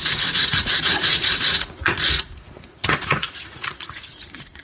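Wire brush scrubbing corrosion off the rear shock absorber's lower mounting bolt and bracket on a 2018 Honda HR-V, in fast back-and-forth strokes for about two seconds, then a louder scrape and a few short strokes about three seconds in.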